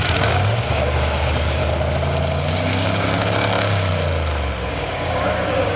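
Modified 4x4 pulling truck's engine running after the pull, its pitch rising about half a second in and wavering up and down near the middle.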